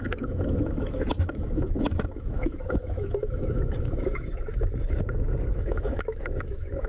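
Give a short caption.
Muffled underwater noise picked up by a submerged camera: a steady low rumble of moving water with scattered clicks and crackles.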